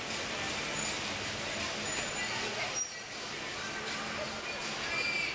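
Busy street ambience: steady traffic noise with people talking, and a short knock about three seconds in.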